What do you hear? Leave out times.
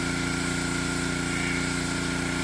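Gas-engine pressure washer running steadily with a constant whine.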